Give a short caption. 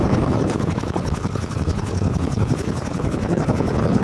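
Bell 47 helicopter's piston engine and rotor running steadily in flight, heard from on board as a loud, even rush of noise.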